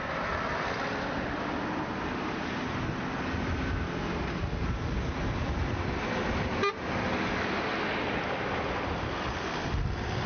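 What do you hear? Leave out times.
Road traffic: container trucks and cars driving through a roundabout, a steady wash of engine and tyre noise.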